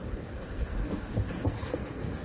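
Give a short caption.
A steady low rumble, like wind on the microphone.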